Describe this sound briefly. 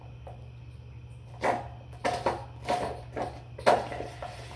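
Someone slurping a thick cookies and cream milkshake off a spoon.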